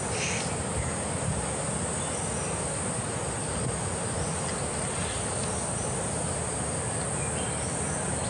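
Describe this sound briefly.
Steady, high-pitched drone of an insect chorus in forest, with a few faint short chirps scattered through it.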